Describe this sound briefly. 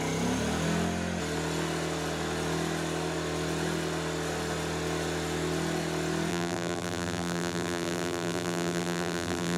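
Honda EU2000i inverter generator running just after starting.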